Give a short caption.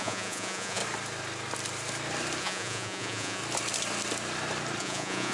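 Polaris side-by-side (UTV) engine running steadily as it drives, with scattered clicks and knocks over the top.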